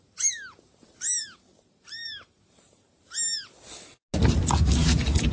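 A small kitten mewing four times, high thin mews that rise and then fall in pitch, about a second apart. After a sudden cut, a busy crackling noise full of small clicks.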